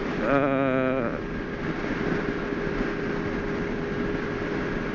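Benelli Leoncino 500 parallel-twin running at a steady cruising speed, with wind rushing over the microphone. A short wavering voice-like tone sounds about half a second in.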